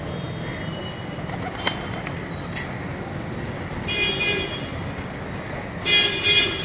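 A vehicle horn honks twice, each honk about half a second long, over a steady low rumble of traffic. A single sharp click comes about two seconds in.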